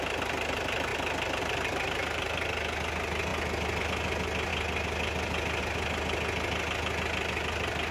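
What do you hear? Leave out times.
Kubota L3001 tractor's diesel engine running steadily at idle with an even clatter, holding one speed throughout.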